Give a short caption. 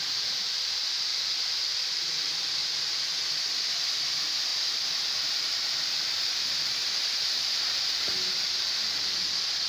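Several CO2 fire extinguishers discharging at once, a loud, steady hiss of escaping carbon dioxide as the cylinders are emptied.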